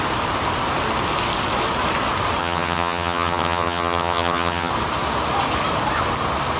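Heavy rain falling steadily, an even hiss that breaks off for a moment near the end.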